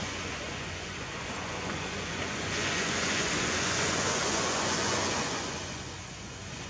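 Surf washing onto a beach: a steady rush of waves that swells about two and a half seconds in and eases off near the end.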